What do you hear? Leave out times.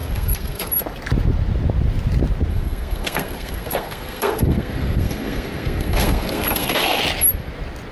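Low rumble with knocks and clicks as the camera is handled and set down on the concrete.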